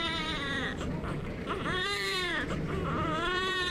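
Newborn baby crying: a cry already under way fades out about a second in, then two more wails follow, each rising and then falling in pitch.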